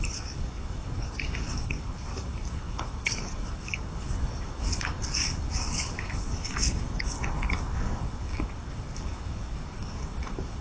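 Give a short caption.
Deer crunching cracked corn and sweet feed.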